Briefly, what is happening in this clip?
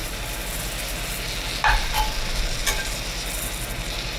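Pork fillet pieces sizzling in hot oil in a frying pan.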